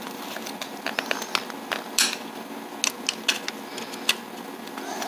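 Small metal clicks and clacks from the cast-iron parts of an antique Sargent mortise lock as its latch mechanism is worked by hand. They come as a scattering of separate clicks, one louder about two seconds in.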